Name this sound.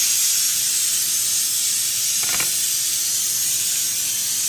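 frying food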